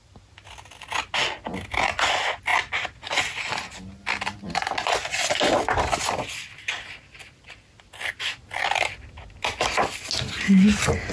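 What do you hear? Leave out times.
Scissors snipping through scored 12x12 scrapbook paper, many short, crisp cuts in three runs with brief pauses between.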